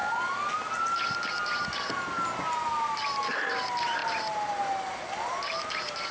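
Emergency-vehicle sirens wailing, each rising quickly and then falling slowly over several seconds, with two wails overlapping near the end. Short knocks and rustles sound in between.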